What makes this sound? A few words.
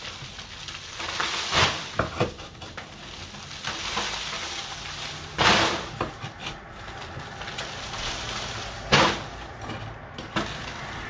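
plaster scraping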